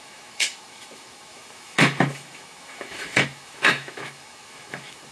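Sharp snip of small hand cutters through the coax cable's inner jacket about half a second in, then several louder clicks and clacks of hand tools being handled, with a faint last click near the end.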